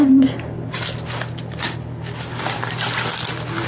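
Nylon fly-fishing vest being handled: its fabric rustles and crinkles, with scattered small clicks and taps as pockets and clips are worked. A woman's short hummed note ends about half a second in.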